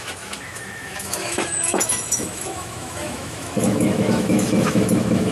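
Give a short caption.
Dishes and kitchenware clinking and knocking in scattered sharp strikes.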